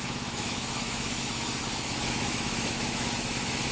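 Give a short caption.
Band sawmill running steadily: a constant machine drone with a held hum that does not change.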